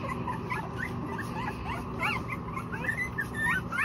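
Newborn Rottweiler puppies, about 12 days old, whimpering and squeaking: many short, high-pitched squeals that rise and fall in pitch, coming more often toward the end. Hungry puppies calling to be fed by their mother.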